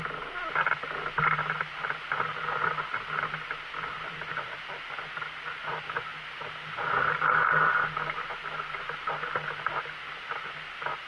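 Light irregular clicks, knocks and rustling of a person shifting in the seat of a parked microlight trike and climbing out, with a denser burst of knocking about seven and a half seconds in. A faint steady low hum runs underneath.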